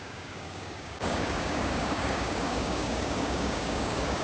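Rushing water of a rocky mountain creek and cascade, a steady even hiss with no distinct splashes. It is fainter at first and jumps abruptly louder about a second in, then holds steady.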